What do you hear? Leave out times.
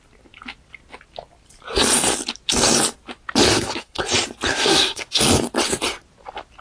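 Close-up mouth sounds of someone eating raw baby squid in sauce: steady wet chewing with quick clicks and smacks.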